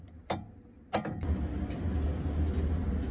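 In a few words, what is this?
hammer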